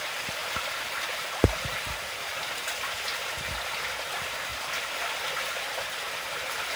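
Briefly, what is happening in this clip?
Steady splashing and trickling of water flowing into a garden koi pond.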